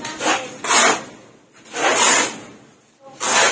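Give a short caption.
Steel shovels scraping and grinding through sand and cement mortar on a concrete floor, in repeated rough strokes, as the mortar is mixed by hand for plastering.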